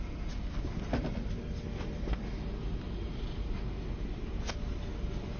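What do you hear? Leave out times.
Cabin noise of an MTR K-train pulling away from the platform: a steady low rumble of the running train.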